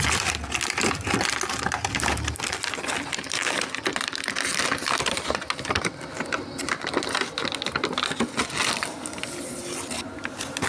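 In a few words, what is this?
plastic bag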